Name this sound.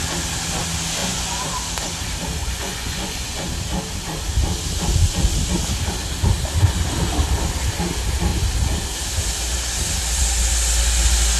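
steam locomotive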